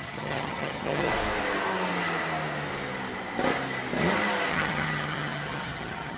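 Racing kart engines revving on a track, their pitch repeatedly climbing and dropping as they accelerate and slow, with one sharp drop and climb about three and a half seconds in.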